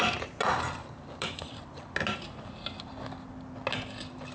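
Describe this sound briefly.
Close-up chewing and crunching of mouthfuls of shaved ice.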